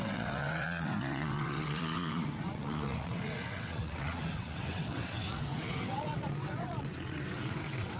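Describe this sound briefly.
150 cc class motocross dirt bikes racing past, their engines revving up and down in repeated rising and falling passes, with people's voices mixed in.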